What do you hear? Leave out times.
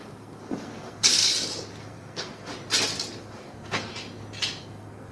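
Footsteps scuffing on a gritty concrete floor: about seven short, irregular scrapes.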